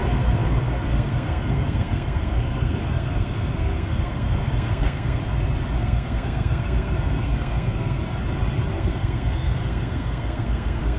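A steady low rumble, like running machinery, with no alarm horn or tone pattern heard.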